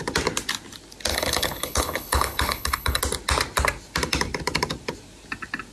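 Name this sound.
laptop keyboard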